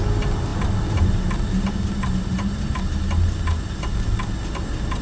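Steady clock-like ticking, about three ticks a second in an alternating tick-tock, over a low hum.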